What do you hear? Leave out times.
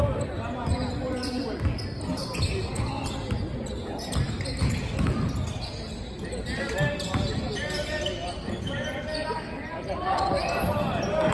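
Basketball bouncing on a hardwood gym floor during play, with indistinct voices of players and spectators echoing in a large gymnasium.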